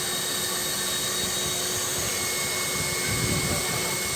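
Robotic ice cream vending machine running with a steady whooshing hum, faint steady tones in it. A brief low rumble comes about three and a half seconds in.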